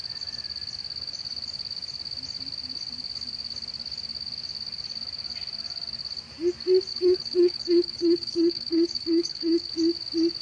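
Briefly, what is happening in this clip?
Coucal hooting.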